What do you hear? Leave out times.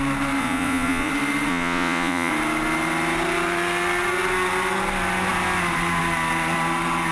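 Kawasaki ZX-6R 636 racing motorcycle's inline-four engine at high revs, recorded on board, its note dropping and climbing several times as the rider brakes and accelerates through corners.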